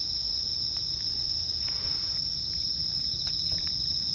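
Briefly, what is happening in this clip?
Crickets singing in a steady, high-pitched chorus, with scattered soft clicks and rustles.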